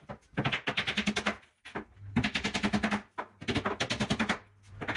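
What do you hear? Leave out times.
Hammer driving small nails through a plywood base panel into the edge of a block-board bed box frame.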